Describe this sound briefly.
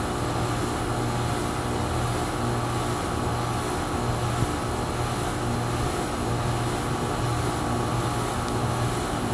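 Crompton Greaves High Breeze ceiling fan coasting with its power cut: a steady low whir with a few faint clicks.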